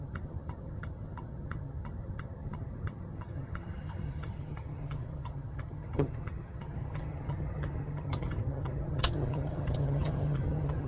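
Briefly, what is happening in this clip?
Volvo FH truck's turn indicator clicking in an even, regular rhythm over the low rumble of the diesel engine in the cab.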